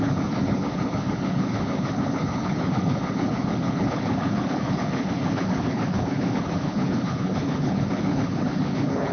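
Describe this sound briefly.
Baldwin 2-10-0 steam locomotive No. 90 working hard as it picks up speed.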